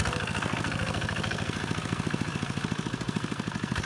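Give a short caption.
Kubota two-wheel walking tractor's single-cylinder diesel engine running steadily with an even, rapid chug, under load as its steel cage wheels drive through paddy mud.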